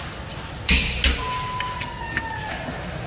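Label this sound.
torque wrench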